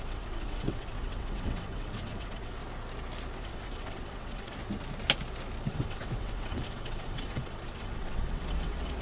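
Heavy rain falling on the car's roof and windscreen, heard from inside the cabin as a steady hiss with scattered drop taps. One sharp tap about halfway through is the loudest sound, and a low rumble comes in near the end.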